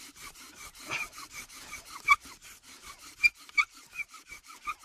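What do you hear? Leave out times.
Bow drill spindle spinning in a wooden fireboard notch, drilling out hot dust for an ember.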